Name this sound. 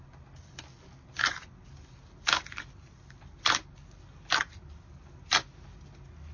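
slime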